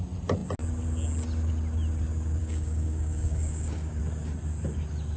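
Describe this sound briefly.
Marsh ambience: a steady high-pitched insect chorus over a constant low rumble.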